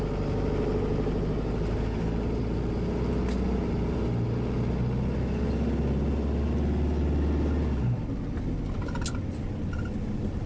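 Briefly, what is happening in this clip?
Inside the cabin of a Hino Liesse II (SDG-XZB50M) minibus on the move.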